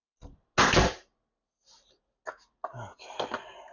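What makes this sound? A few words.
nail gun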